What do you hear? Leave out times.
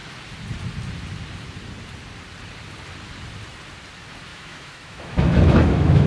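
Thunderstorm: steady rain.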